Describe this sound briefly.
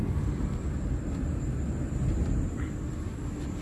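Inside a moving car: a steady low rumble of engine and tyre noise as the car drives along the road.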